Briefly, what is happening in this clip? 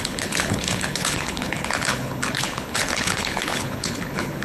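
A sheet of A4 paper crinkling and rustling as it is folded and creased by hand for origami, with many small crackles and a couple of soft knocks.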